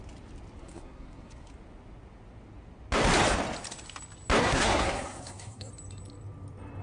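Two pistol shots about a second and a half apart, each a sudden crack with a ringing tail that dies away over most of a second. Underneath is a steady low rumble of a train carriage.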